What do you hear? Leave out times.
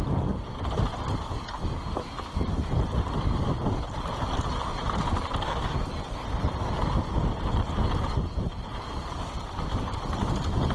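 Continuous wind buffeting on the microphone of a mountain bike's first-person camera while riding fast down a dirt singletrack, mixed with the bike's tyres and frame rattling over the trail.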